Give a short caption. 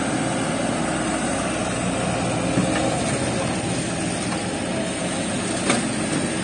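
Kobelco SK200 hydraulic excavator's diesel engine running steadily, with occasional sharp knocks as the bucket works.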